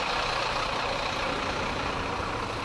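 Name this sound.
traffic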